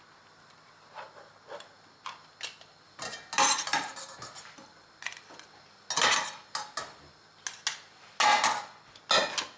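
Metal hand-held potato ricer clicking and clanking as boiled potatoes are pressed through it, with a slotted spoon knocking against the ricer and the pot while its cup is refilled. Irregular light clicks, with several louder clatters in the middle.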